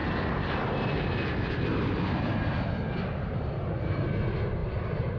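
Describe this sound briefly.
Airbus A320's twin CFM56 turbofans at takeoff thrust as the airliner lifts off and climbs away.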